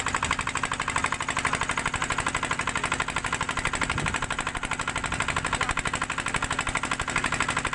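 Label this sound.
boat engine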